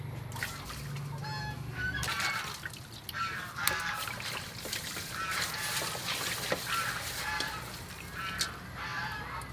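Domestic waterfowl calling again and again in short calls, with water sloshing and light clicks as hands wash raw catfish in a steel bowl.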